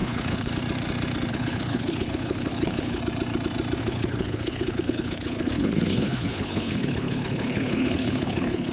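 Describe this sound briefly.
Off-road motorcycle engine running.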